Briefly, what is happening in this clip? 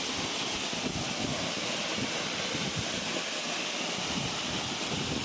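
Waterfall pouring onto rocks close by.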